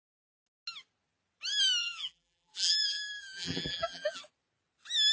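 Grey tabby kitten meowing loudly: four cries, a short falling one, a rising-and-falling one, then two long drawn-out wailing ones, with a brief low rumble under the third.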